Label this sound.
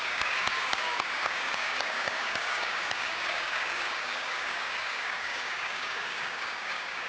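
applause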